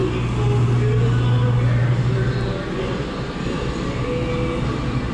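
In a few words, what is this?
room noise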